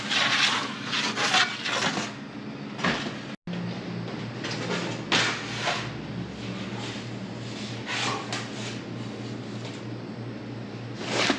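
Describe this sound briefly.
Repeated scraping and clattering of a metal pizza peel and pizza screen on a deck oven's stone floor, over a steady low machine hum.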